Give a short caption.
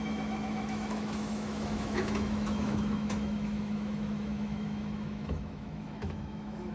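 Siemens C651 metro train standing at an underground platform with its doors open, its onboard equipment giving a steady low hum over the bustle of passengers boarding.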